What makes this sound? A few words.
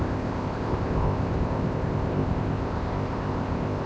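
wind and surf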